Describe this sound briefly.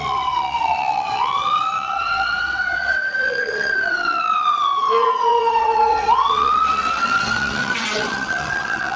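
Several fire truck sirens sound at once, their slow wails rising and falling out of step with each other.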